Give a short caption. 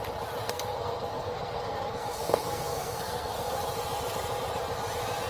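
Huina 580 RC excavator's electric motors and gearboxes whining steadily as the boom, arm, bucket and turntable work.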